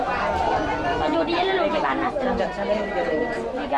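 Many people talking at once in overlapping chatter, with no single voice standing out, over a faint steady high tone.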